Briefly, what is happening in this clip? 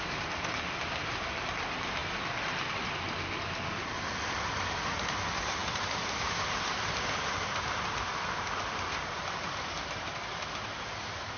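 OO gauge model trains, Gresley A4 locomotives hauling coaches, running on the layout: a steady rolling rush of wheels on rails.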